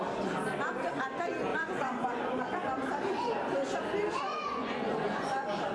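A woman speaking into a handheld microphone, with chatter from other people behind her voice.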